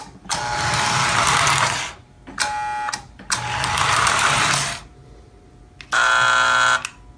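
American Flyer #405 Silver Streak toy diesel locomotive running on its track, its motor whirring with a hum in bursts separated by short buzzy pauses. Two short, steady buzzing blasts, like an electric toy-train horn, follow near the end.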